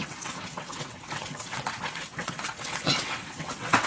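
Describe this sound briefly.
A ladle stirring thick nettle curry in a wok over a wood fire, scraping and knocking against the pan.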